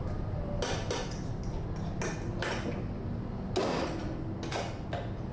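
A utensil knocking and scraping inside a stainless steel mixing bowl as steamed potatoes are crushed for mash, in irregular strikes roughly every half second to second, the loudest about four seconds in. A steady low hum runs underneath.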